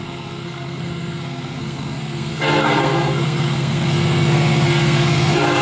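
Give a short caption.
An approaching Florida East Coast Railway diesel freight locomotive, an SD70M-2, sounding its air horn for the grade crossing.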